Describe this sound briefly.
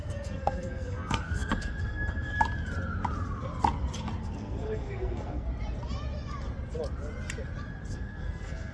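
Emergency vehicle siren wailing in slow cycles, about six in all, each rising quickly, holding high.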